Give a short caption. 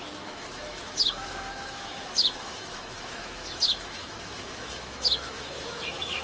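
Female house sparrow chirping.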